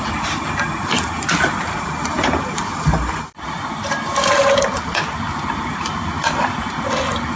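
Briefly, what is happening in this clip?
Chopped onions frying in hot oil in a pot: a low sizzling hiss with many sharp clicks and taps of a spatula against the pot as the onions are put in and stirred.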